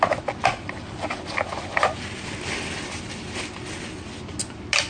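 A small cloth rubbing and dabbing on the hard plastic body of a Fish Mate F14 fish feeder, heard as scattered light rustles and small clicks, with a few sharper clicks near the end.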